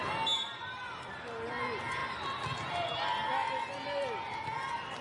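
Voices of players and spectators calling and chatting, echoing in a large indoor sports hall, with a short high whistle about half a second in.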